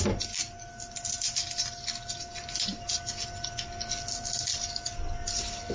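Dry, papery garlic skin crackling and rustling as fingers peel it off the cloves, in quick irregular crinkles.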